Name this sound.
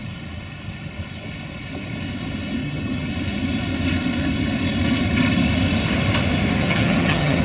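diesel locomotive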